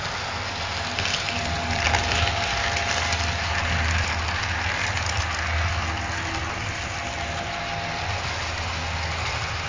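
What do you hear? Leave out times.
Model railway train running on the layout's track.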